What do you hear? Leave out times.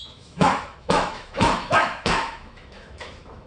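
Boxing gloves punching a hanging heavy bag in quick combinations: sharp smacks in clusters of two to four, with short pauses between.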